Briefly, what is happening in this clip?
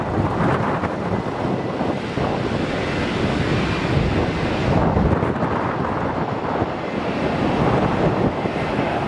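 Jet engine noise of a Boeing 767 freighter landing and rolling out, mixed with strong wind buffeting the microphone.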